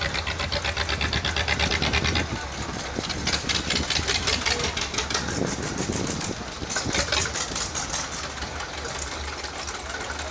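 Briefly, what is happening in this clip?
Several vintage Zetor 25 tractors' two-cylinder diesel engines running at low speed as they drive past in a line, a fast even exhaust beat.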